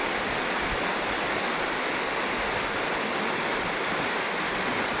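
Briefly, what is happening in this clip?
The Dungeness River flowing, heard as a steady, even rush of water that holds unchanged throughout.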